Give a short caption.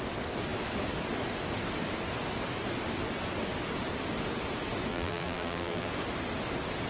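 Steady, even rushing noise.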